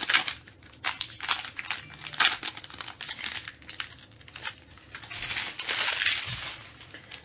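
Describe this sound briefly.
Foil wrappers of Panini Select basketball card packs crinkling and tearing open in repeated irregular bursts, with the cards inside being slid and flicked against each other as they are gone through.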